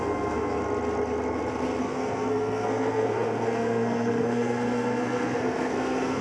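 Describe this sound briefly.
Motorcycle engine running at highway speed under a steady rush of wind and road noise; the engine's pitch climbs slowly a few times as the bike picks up speed.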